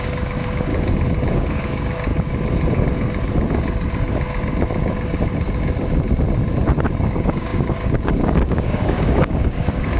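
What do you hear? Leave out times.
Wind buffeting the microphone over the steady running of a Scania R490 truck, its engine powering the loader crane as the boom unfolds.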